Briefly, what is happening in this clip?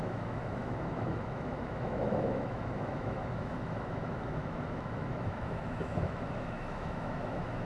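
Kintetsu 9820 series electric train running along the line, heard from inside a car: a steady rumble of wheels on the track, with a few louder swells of noise.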